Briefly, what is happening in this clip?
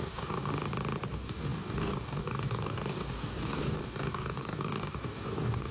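A Li Hua (Dragon Li) tabby cat purring close up as it is scratched under the chin, a content purr that swells and eases with each breath.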